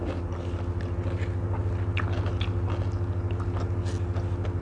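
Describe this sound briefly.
Close-miked chewing and wet mouth clicks of someone eating nasi lemak rice and noodles by hand.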